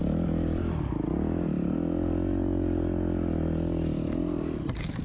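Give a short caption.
Yamaha YZ250F four-stroke single-cylinder dirt bike engine: a few knocks first.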